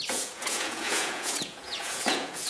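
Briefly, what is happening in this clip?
Domestic chicks peeping.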